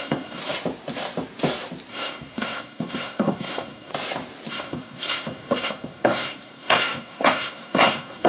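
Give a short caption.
Hands handling things in a kitchen.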